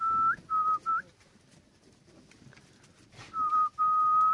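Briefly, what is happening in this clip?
A person whistling a string of short, clear notes on nearly one pitch, each ending in a quick upward flick.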